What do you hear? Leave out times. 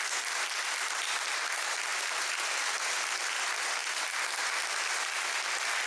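An audience applauding: a steady, unbroken round of clapping from many people.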